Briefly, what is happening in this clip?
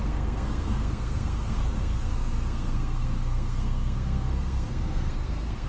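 Truck engine and road noise heard from inside the cab while driving: a steady low rumble with no sudden changes.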